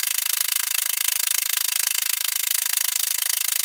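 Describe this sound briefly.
Simulated recreation of a high-pitched ticking from an Aprilia Falco SL1000 motorcycle: a rapid, even tick at about 1620 a minute, set at roughly half the engine revs and with almost no low engine sound beneath it.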